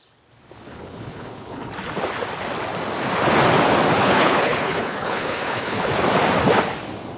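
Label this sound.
waterfall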